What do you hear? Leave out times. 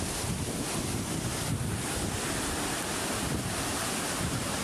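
Steady rushing noise of hurricane wind gusting on the microphone, and of a stream in flood: muddy floodwater rushing hard over rocks.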